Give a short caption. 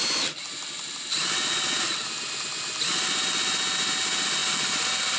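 Cordless drill running, spinning the camshaft of a 3D-printed engine's contact-breaker ignition to make it spark.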